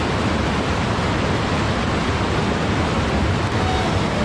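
Fast white water rushing through a narrow rocky gorge: a steady, unbroken rush of torrent noise.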